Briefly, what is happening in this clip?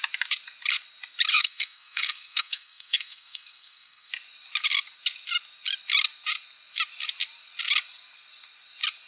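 Rapid, irregular small clicks and taps of iPod case parts and components being handled and prodded on a desk. The sound is thin, with no low end.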